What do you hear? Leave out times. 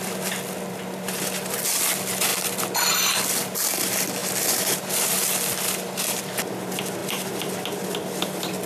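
Clear plastic wrap crinkling and rustling as a packaged roll cake is handled and unwrapped, with lots of small crackles that thin out later on.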